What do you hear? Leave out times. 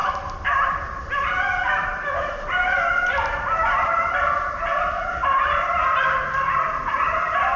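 A pack of beagles baying on a rabbit's track, many voices overlapping in a continuous chorus, the sign that the hounds are running the rabbit on its scent.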